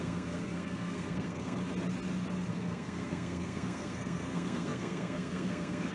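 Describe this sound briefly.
Cobbler's shoe-finishing machine running steadily, its motor and spinning wheels giving an even hum, while the edge of a boot sole is held against a wheel to wax and polish it.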